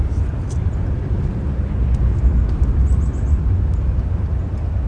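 A steady low outdoor rumble. A quick run of four faint, high chirps comes about three seconds in.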